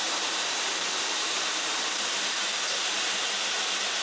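Kitchen tap running steadily into a stainless-steel sink, the stream falling onto packaged frozen tuna to thaw it. It is an even, unchanging rush of water.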